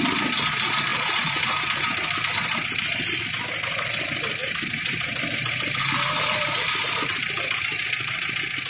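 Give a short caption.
A belt-driven sugarcane juice roller press running steadily while cane stalks are fed through and crushed between its steel rollers, with juice running off into a jug.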